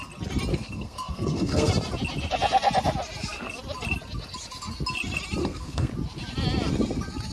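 A mixed herd of goats and sheep on the move, several animals bleating in short calls, with low scuffing and knocking underneath throughout.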